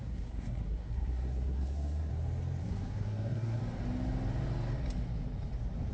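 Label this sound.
car engine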